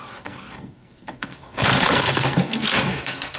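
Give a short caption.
Epson inkjet all-in-one printer at work. A few clicks come first.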